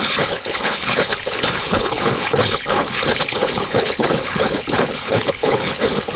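Irregular clattering knocks, two or three a second, uneven in strength.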